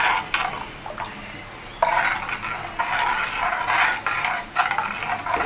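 A metal spoon stirring buttermilk curry in an earthen clay pot, scraping against the pot in repeated strokes with a few light clinks and a short lull about a second in. The curd is kept moving as it heats so that it does not split.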